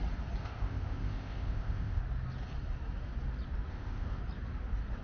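Outdoor city ambience: a steady low rumble of distant traffic.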